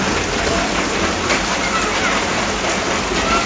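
Steady rain falling onto a waterlogged brick-paved street, an even, dense hiss of drops splashing into standing water.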